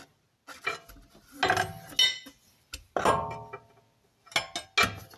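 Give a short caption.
A steel pry bar levered against a Toyota Sienna's front lower control arm and ball joint, checking the joint for play. Irregular scraping and clicking of metal on metal comes in several spells, with short pauses between them.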